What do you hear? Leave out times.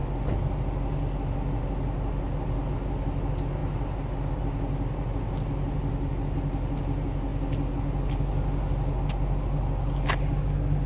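2016 Dodge Charger R/T's 5.7 HEMI V8 idling steadily through a Gibson cat-back exhaust, a low even rumble.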